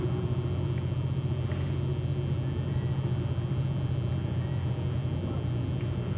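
Speedboat engine running with a steady low drone.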